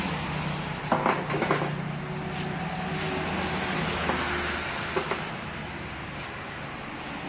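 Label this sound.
knife chopping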